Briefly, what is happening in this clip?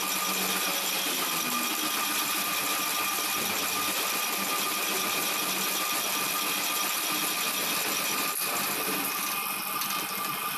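Metal lathe running while a boring bar bores out the inside of a new bush, enlarging it 0.5 mm to fit a reground submersible motor rotor: a steady machine sound with a fast, even pulsing.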